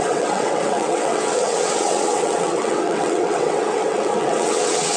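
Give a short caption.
Electric centrifugal blower running steadily with a constant hum, blowing shredded polystyrene foam beads through a flexible hose. A high hiss swells and fades several times over the drone.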